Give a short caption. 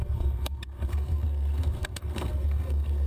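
Mountain bike ridden over dirt singletrack, heard through a bike-mounted action camera: a loud, steady low rumble of wind and trail vibration, with a handful of sharp knocks as the bike jolts over bumps.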